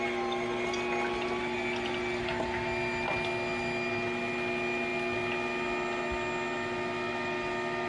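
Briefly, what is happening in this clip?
Omega Cold Press 365 slow masticating juicer running as lemons, carrots and apples are pushed through its auger: a steady motor hum, wavering slightly in pitch now and then, with a few faint clicks.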